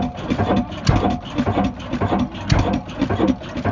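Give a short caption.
Old Ruston stationary diesel engine running at a steady speed, with a slow, even beat of heavy knocks.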